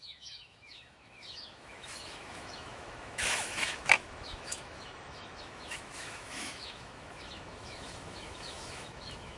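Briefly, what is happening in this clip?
A quick run of about seven sharp wooden knocks as the poles of a stick back-rest frame are knocked together to seat a joint.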